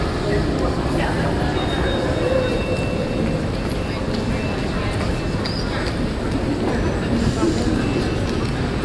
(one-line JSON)
{"title": "City Hall, Spui, Den Haag, Nederland - Atrium City Hall", "date": "2015-08-06 15:13:00", "description": "Atrium City Hall in The Hague. A pretty quiet summer afternoon.\nRecorded with a Zoom H2 with additional Sound Professionals SP-TFB-2 binaural microphones.", "latitude": "52.08", "longitude": "4.32", "altitude": "9", "timezone": "Europe/Amsterdam"}